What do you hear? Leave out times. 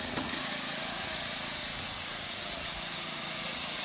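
Riding lawn mower engine running steadily as it tows a loaded firewood cart, growing louder as it comes closer.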